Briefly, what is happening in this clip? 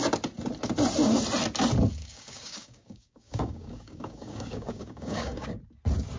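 Cardboard and plastic packaging being handled and pulled off a boxed Funko Pop figure: uneven rustling and scraping in two main stretches, with short silent gaps between.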